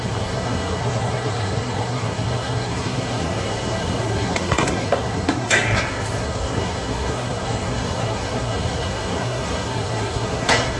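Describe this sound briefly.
Kitchen cooking clatter: pots, pans and utensils knocking and clinking at intervals, some clinks ringing briefly, over a steady low hum.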